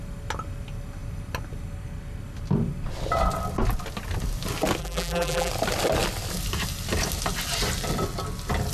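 Diced vegetables tipped into a hot cast iron skillet about two and a half seconds in, hitting the pan and starting to sizzle, followed by frying with a few sharp knocks and scrapes as they are stirred.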